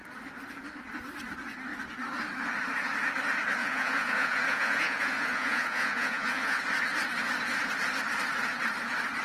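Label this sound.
duck flock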